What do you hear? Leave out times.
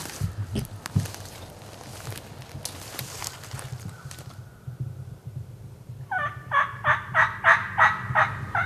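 Wild turkey gobbling.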